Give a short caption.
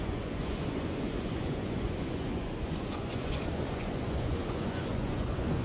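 Ocean surf washing up a sandy beach, a steady rush of breaking waves, with wind buffeting the microphone.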